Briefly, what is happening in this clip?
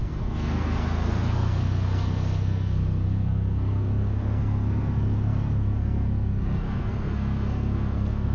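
Side-by-side utility vehicle's engine running steadily as it drives along a rough trail.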